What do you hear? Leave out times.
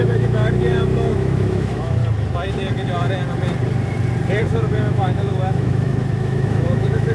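Motorcycle rickshaw engine running loudly and steadily, heard from on board, with voices over it. The first moment, before a cut, is street traffic.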